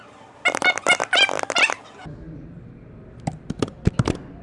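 Computer keyboard keys clicking in a quick run of about half a dozen keystrokes near the end. Earlier, about a second in, a high, wavering voice-like sound lasts a little over a second.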